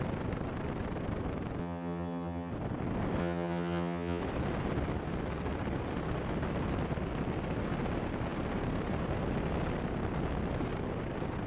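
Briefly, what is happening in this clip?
Single-engine light aircraft's engine and propeller running steadily while taxiing, heard from a camera mounted outside on the airframe with wind on the microphone.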